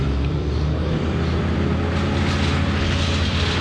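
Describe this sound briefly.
A large engine running under throttle.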